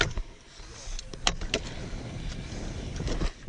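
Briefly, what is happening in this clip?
Stunt scooter rolling over skatepark concrete: a steady wheel rumble broken by many sharp clacks and knocks as the deck and wheels land and strike the ground.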